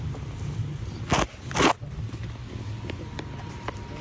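Handling noise on the camera's microphone: two short rustling bursts about half a second apart, the first about one and a half seconds in, over a steady low hum.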